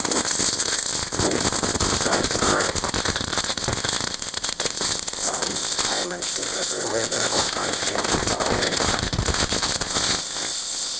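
Dense, sputtering crackle of high-voltage arcing from a neon sign transformer driving a Cockcroft-Walton voltage multiplier, with an arc burning at the end of a wire. It cuts off suddenly near the end.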